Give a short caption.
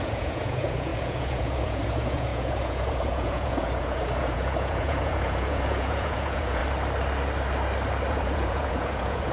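Creek water rushing steadily over a shallow, stony riffle.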